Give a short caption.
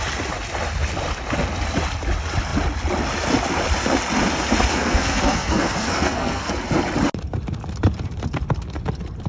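A horse wading through a shallow pond, its legs splashing and churning the water.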